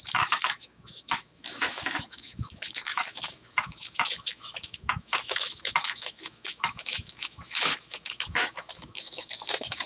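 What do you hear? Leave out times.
Paper and plastic packaging being handled and unwrapped, rustling and crinkling in irregular bursts with short pauses.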